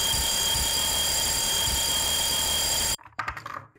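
Alarm clock ringing loudly and steadily, cutting off suddenly about three seconds in. A short burst of clattering and rustling follows.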